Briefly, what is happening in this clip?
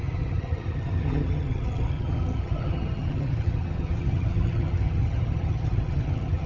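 Metro-Cammell M-Train electric multiple unit heard from inside the car: a heavy rumble of wheels on track, with a high whine that slides steadily down in pitch, typical of traction motors as the train slows.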